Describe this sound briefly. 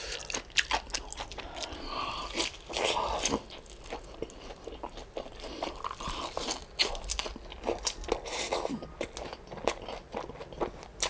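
A person chewing and biting crispy deep-fried pork belly (lechon kawali) close to the microphone, with many quick, sharp crunches.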